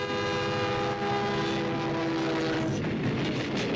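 A train horn sounds one long, steady chord for about three seconds, then cuts out as the rushing, rumbling noise of the train passing close by takes over.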